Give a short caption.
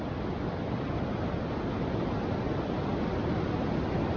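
A steady, even rushing hiss with no distinct events.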